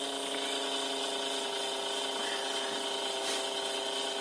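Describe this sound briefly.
Small slow-speed DC gear motor running steadily, driving a gear train: an even whir with several steady held tones.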